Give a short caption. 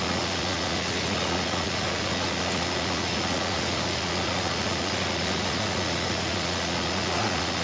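Steady machine hum of running air-monitoring equipment around a NOx analyzer.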